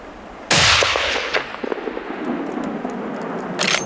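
A single hunting-rifle shot about three quarters of a second in, its report echoing and dying away over the next couple of seconds. Near the end, a few sharp metallic clicks.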